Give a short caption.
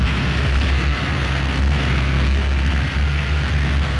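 Bluebird K4 racing hydroplane running flat out across the water: a loud, steady engine noise with a deep low hum underneath, unchanging throughout.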